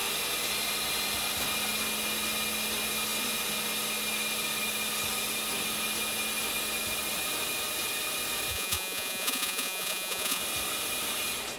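Hot-drinks vending machine dispensing hot chocolate into a paper cup: a steady mechanical hiss with a few held tones and a low hum that drops out a little over halfway through. The machine stops abruptly near the end as the drink finishes.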